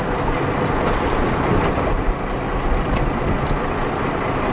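Steady wind rumbling on the microphone aboard a small boat on open sea, a dense low noise with no distinct events.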